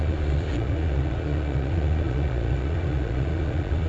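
Steady low background hum, with faint small handling sounds as a small carburetor is turned over and fitted by hand.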